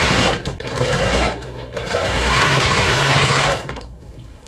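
Sewing machine stitching a seam in three runs, two short and then a longer one of about two seconds, stopping about three and a half seconds in.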